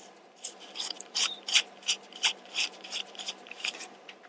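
Short, rhythmic scraping and rubbing strokes, about three a second, as the parts of an airsoft pistol are worked by hand while a magwell insert is fitted to the frame.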